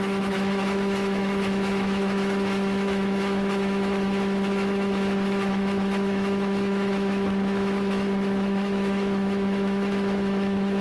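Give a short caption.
Homemade valveless pulse jet engine running on bottled gas: a loud, steady, deep buzzing drone with a rich stack of overtones, holding the same pitch throughout.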